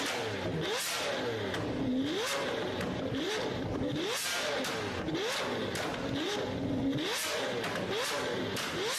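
Lamborghini Aventador LP700's V12 blipped again and again through a straight-through catless Fi valvetronic exhaust, about once a second. Each rev climbs quickly and falls back more slowly, with sharp pops as the revs drop, typical of overrun backfire.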